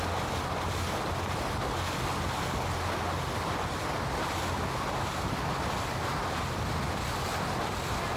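Wind buffeting the microphone over a tour boat's steady low engine hum and water rushing past the hull as the boat moves along.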